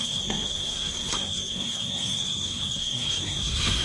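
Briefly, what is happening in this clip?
Steady high insect chorus in the grass.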